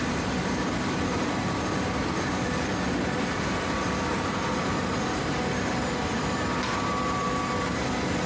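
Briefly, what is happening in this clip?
Horizontal baler for coconut fibre running with a steady hum.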